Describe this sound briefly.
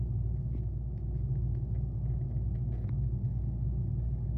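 A steady low rumble at an even level, with a few faint, sharp clicks scattered through it.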